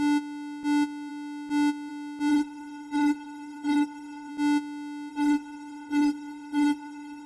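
Emergency alert alarm tone: one steady, low buzzing tone with many overtones that swells louder about every three-quarters of a second, about ten times, then cuts off suddenly.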